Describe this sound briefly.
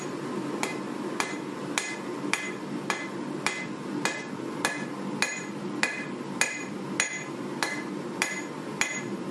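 Hammer blows on a red-hot 1095 carbon steel knife blade against an anvil.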